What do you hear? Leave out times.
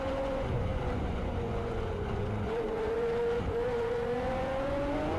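A pack of micro sprint cars racing, their motorcycle engines revving up and down together as they circle the dirt oval.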